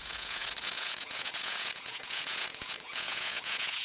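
MIG welder arc crackling and hissing steadily as it welds a joint in a steel exhaust pipe.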